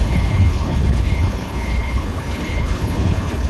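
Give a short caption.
A vehicle's reversing beeper.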